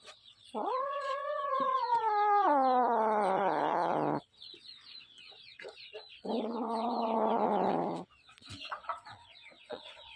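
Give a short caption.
Kittens growling and yowling while they eat.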